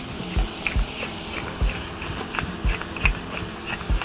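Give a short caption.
Wooden pepper mill grinding black peppercorns.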